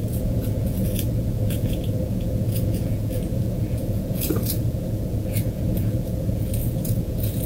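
Baby chewing a peanut butter puff and sucking on his fingers: soft, irregular wet mouth clicks and smacks over a steady low hum.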